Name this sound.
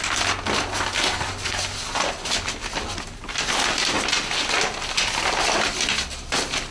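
paper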